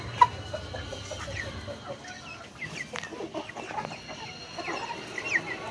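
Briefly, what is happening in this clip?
A flock of young Light Sussex chickens, about ten weeks old, calling and clucking in many short overlapping calls.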